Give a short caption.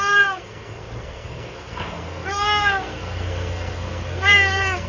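Ginger domestic cat meowing.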